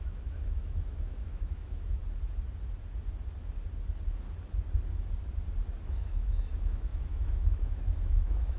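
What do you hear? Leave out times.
Outdoor ambience: a steady low rumble with a constant high insect drone over it, and a few soft footsteps in grass.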